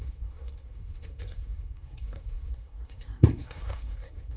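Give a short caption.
Rustling and crinkling of handling as baking soda is poured from its box into a foil-lined mug, with scattered small clicks.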